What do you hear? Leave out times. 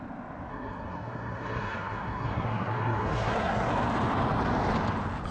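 A passing vehicle.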